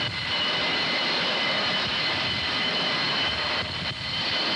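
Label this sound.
jet aircraft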